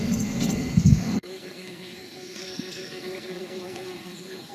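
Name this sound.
insects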